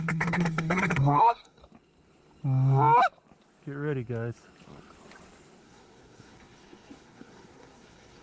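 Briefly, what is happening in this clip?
Goose calls blown close by at an incoming flock of Canada geese.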